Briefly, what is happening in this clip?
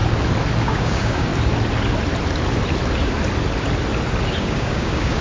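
Steady rush of flowing creek water, even throughout.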